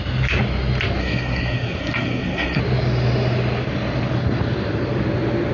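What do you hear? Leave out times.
Gas burner running with a steady low rumble under a steel pot of water.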